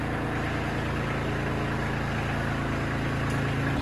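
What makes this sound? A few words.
tractor engine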